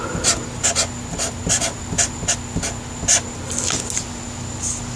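Dry-erase marker writing on paper: a run of short, faint scratchy strokes as a Chinese character is drawn, stopping about four seconds in.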